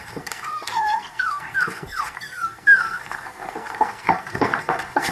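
Month-old puppies whining and yipping in a run of short, high, squeaky calls while they play, amid scattered clicks and knocks.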